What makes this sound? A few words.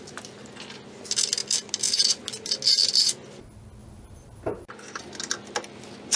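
cordless drill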